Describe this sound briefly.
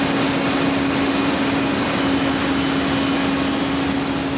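Shipboard machinery running steadily during the crane lift of a submersible.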